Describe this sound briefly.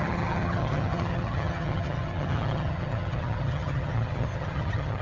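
Yanmar EF453T LX tractor's diesel engine running steadily while driving a rotary tiller through wet paddy soil. It fades slightly as the tractor pulls away.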